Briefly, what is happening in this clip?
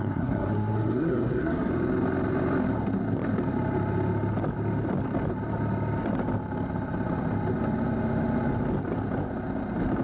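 Onboard sound of an adventure motorcycle ridden over a rough dirt and gravel track: the engine runs steadily, its note rising and falling with the throttle, with scattered knocks and clatter from bumps and stones.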